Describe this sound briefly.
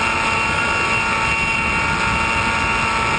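RC airplane's motor and propeller heard from the onboard camera: a steady whine over wind rush.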